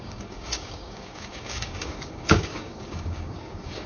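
Knife cutting cabbage on a wooden cutting board: a few scattered crunches and knocks of the blade, the sharpest about two and a half seconds in.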